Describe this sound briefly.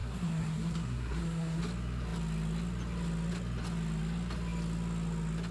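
John Deere 5105 tractor's three-cylinder diesel engine working hard as the 4x4 tractor strains in deep sand.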